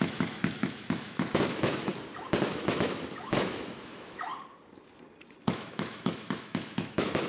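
1.2-inch 100-shot fireworks cake firing, a rapid string of sharp reports about four a second. The firing lulls for a moment past the middle, with a short rising whistle, then the reports resume.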